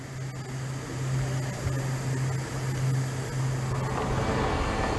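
Steady mechanical hum and hiss of machinery inside a solar power plant's pipe shaft, with a low droning tone that fades out about two-thirds of the way through.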